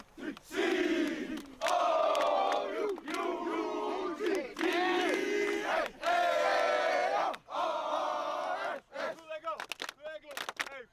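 A football team huddled together shouting a chant in unison: several long, drawn-out group yells, then shorter, scattered shouts over the last few seconds.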